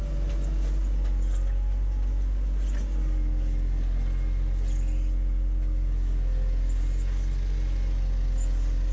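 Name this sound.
grape harvester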